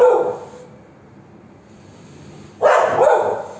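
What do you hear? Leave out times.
Street dog barking at a cat.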